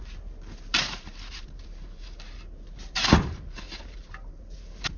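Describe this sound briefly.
Scattered sharp knocks and scrapes of digging at frozen, packed muck along a barn's sliding-door track.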